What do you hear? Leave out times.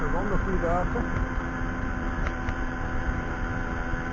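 A 1992 Aprilia Classic 50 Custom moped's 50 cc two-stroke engine running on the move, its note falling and rising several times as the throttle is eased and opened.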